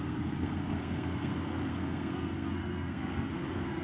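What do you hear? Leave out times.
Heavy farm machinery working in deep mud: tractor engines and a Krone Big X 850 forage harvester.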